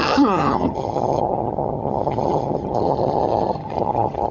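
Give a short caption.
A boat at sea gives a steady rushing noise of engine and water against the hull.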